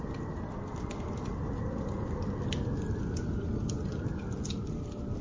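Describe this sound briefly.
Added ambience of howling wind that swells and sinks, with the crackling and popping of a fireplace.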